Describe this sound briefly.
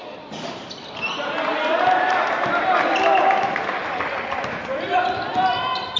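Basketball game in a sports hall: the ball bounces on the wooden court while players and the bench call out and shout.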